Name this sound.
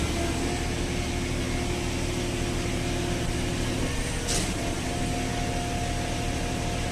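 concrete pump truck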